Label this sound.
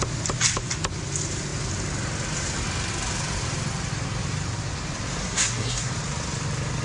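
cleaver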